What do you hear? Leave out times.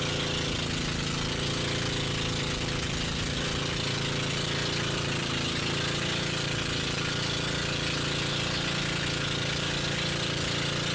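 Engine of a motorised outrigger boat (bangka) running steadily at cruising speed, loud and close, with no change in pitch.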